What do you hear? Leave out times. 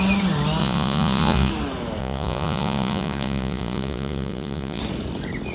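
A small engine revving up and down unevenly, its pitch rising and falling in quick swings, with birds chirping.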